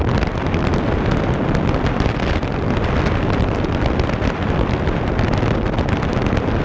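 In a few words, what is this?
vehicle wind noise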